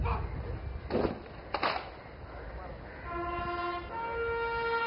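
Bugle call: a short lower note, then a higher note held for about two seconds near the end. Two sharp knocks come earlier, about a half and one and a half seconds in.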